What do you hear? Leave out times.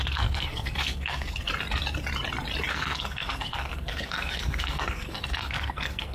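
Irregular patter of water drips and small splashes, with a faint steady low rumble underneath.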